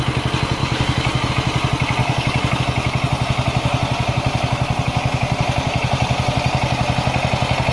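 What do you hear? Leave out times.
Kamco 12 hp power tiller's single-cylinder diesel engine running steadily with a rapid, even chug as it pulls its rotary tiller through wet mud.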